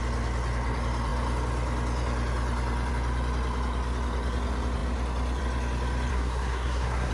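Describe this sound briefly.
Vehicle engine running steadily, a dubbed engine sound laid over non-motorised die-cast toy vehicles.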